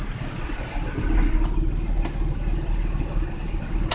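Swapped-in 3.0 L V6 from a 2006 Ford Fusion idling steadily at about 1000 rpm in a 2004 Mazda6, heard from inside the cabin. Near the end there is a sharp click and the engine stops.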